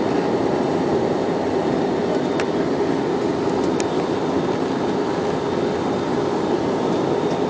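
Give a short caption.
Jet airliner cabin noise in flight: a steady drone of engines and rushing air heard inside the cabin.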